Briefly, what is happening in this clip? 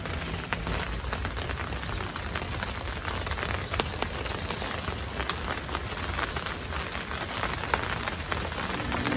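Rain falling, heard from inside a tent: a steady hiss with scattered drops ticking at irregular moments.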